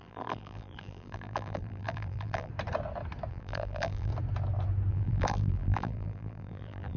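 Sharp plastic clicks and snaps as a new aftermarket kidney grille is pressed by hand into a BMW F10's front bumper, its retaining clips clicking into place, the loudest snap about five and a half seconds in. A low steady rumble builds underneath from about one and a half seconds in.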